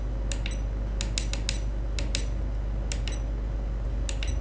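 Small push buttons on an FPV goggle's True-D receiver module being clicked repeatedly: about ten sharp clicks in uneven groups, some in quick succession, as it is stepped into its search and calibration menu.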